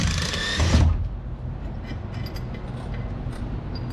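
Cordless driver spinning out a front transmission bolt, running for about a second and then stopping, followed by a few faint clicks.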